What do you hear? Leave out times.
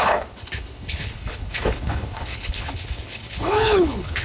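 Old radiator scraping and rubbing against the engine bay and mounts as it is lifted out of a 2002 Jeep Grand Cherokee, with irregular scrapes.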